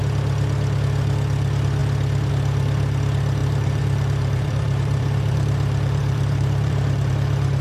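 1956 Cockshutt Model 30 tractor's four-cylinder engine running steadily at a raised throttle, fast enough for its alternator to charge the battery. The engine is still cold, with the choke partly out.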